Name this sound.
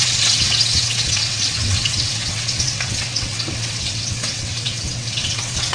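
frying food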